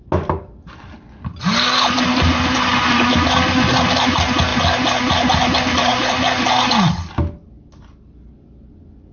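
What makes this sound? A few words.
immersion blender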